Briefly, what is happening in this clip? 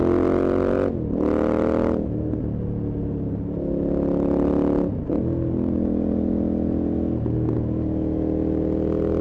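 KTM 1190 Adventure R's V-twin engine, heard from the rider's seat as it pulls through the bends. The revs climb under throttle and drop back several times when the throttle closes or a gear changes.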